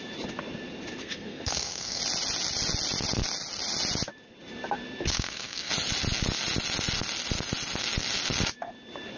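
Lincoln 180 wire-feed welder arc crackling and hissing in two tack welds on a steel rail: one about two and a half seconds long, then after a short pause one about three and a half seconds long. A steady low hum lies between them.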